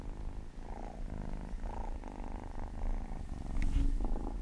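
Domestic cat purring: a low, steady rumble, with a brief soft knock about four seconds in.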